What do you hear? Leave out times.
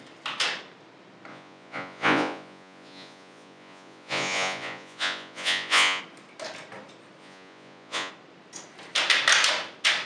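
Plastic parts of a Tyramigo transforming robot toy clicking, snapping and knocking as they are popped off, reconnected and folded from robot into dinosaur mode: irregular short clacks, several in quick runs.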